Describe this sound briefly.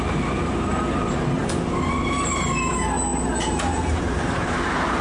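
Tram running on street track, heard from inside: a steady low rumble of wheels on rail with a motor hum.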